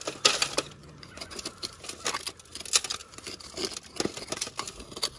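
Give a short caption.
A thin metal pick scraping and picking hardened dirt out of the broken base of an old glass beer bottle, with crumbs falling onto a wire-mesh classifier: many irregular clicks and scrapes.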